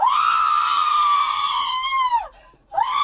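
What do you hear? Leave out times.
A woman screaming.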